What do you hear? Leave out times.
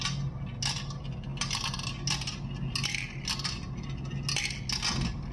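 Plastic marbles clattering down a plastic marble run and dropping into a toy tractor's plastic trailer, knocking against each other and the trailer bed. The clicks come in runs with pauses between them, over a steady low hum.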